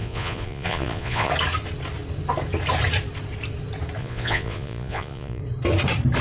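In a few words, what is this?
washing vegetables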